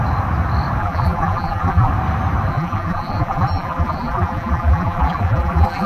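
Insects chirping: short, high chirps repeating irregularly about every half second over a steady low background noise.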